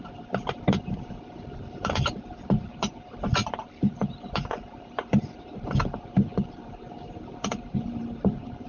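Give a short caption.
Kitchen knife knocking and tapping on a plastic cutting board while beef roast is cut into chunks.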